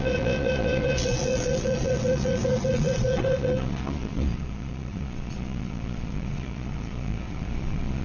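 MTR M-Train door-closing warning: a rapid beeping of about four beeps a second for roughly three and a half seconds, with a loud hiss partway through as the sliding doors shut. After the beeping stops, the steady low rumble of the train continues.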